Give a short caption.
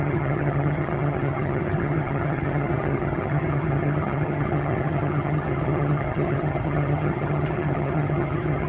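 Steady, low cabin drone of a Boeing 737-800 in flight, its CFM56-7B turbofan engines and the rushing airflow heard from inside the cabin.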